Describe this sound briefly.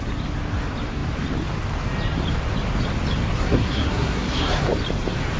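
Steady wind rumble on the microphone with faint, distant voices, growing a little louder over the stretch.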